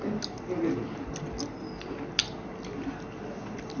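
Eating by hand: scattered short wet clicks and smacks of chewing and of fingers working rice and fish curry on metal plates, over a faint steady hum.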